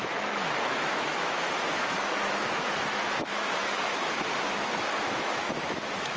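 Steady rush of surf washing onto the beach, mixed with wind buffeting the microphone. A faint steady low hum runs underneath.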